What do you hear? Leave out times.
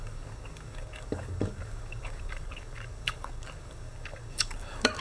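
Close-up eating of egg noodle soup with pork: wet chewing, mouth clicks and crunching.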